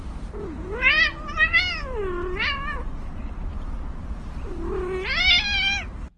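Grey domestic cat meowing: three rising-and-falling meows in quick succession about a second in, then one longer, drawn-out meow near the end.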